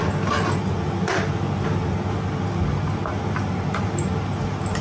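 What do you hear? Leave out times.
Kitchen handling on a bamboo cutting board.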